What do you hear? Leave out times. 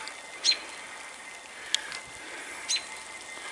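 A small bird calling, about seven short, sharp chirps spaced irregularly, each one a quick downward sweep in pitch.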